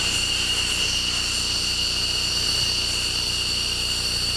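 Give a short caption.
F-15 fighter's twin turbofan jet engines running at low power as it taxis, a steady high-pitched whine over a rushing noise that holds level throughout.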